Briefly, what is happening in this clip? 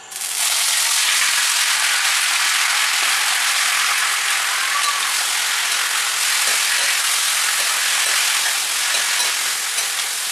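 Cut green beans and other vegetables hitting hot oil in a metal kadai.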